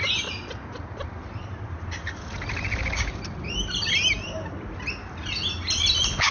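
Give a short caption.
Rainbow lorikeets chattering in many short, high calls, on and off throughout.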